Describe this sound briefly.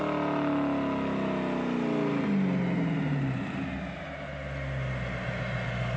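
Dodge Charger engine making a full-throttle pull on a chassis dyno.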